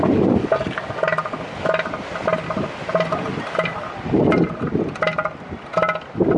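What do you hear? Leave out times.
Bull northern elephant seal giving his threat call.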